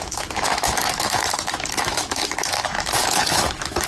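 Thin clear plastic bag crinkling as hands handle and lift the router sealed inside it: a dense, irregular run of small crackles.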